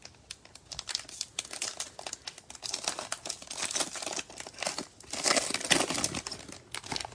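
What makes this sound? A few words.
plastic wrapper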